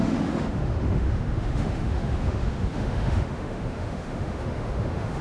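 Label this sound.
wind and waves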